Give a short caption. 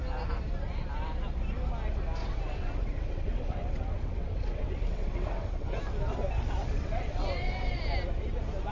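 Chatter of many passengers over a steady low rumble, the engine of a docked river water bus running at idle.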